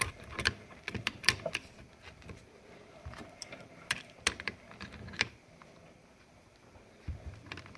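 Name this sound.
air fitting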